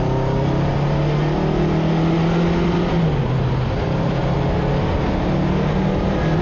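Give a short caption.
Honda CB750 Four's air-cooled inline-four engine running at idle through its exhaust.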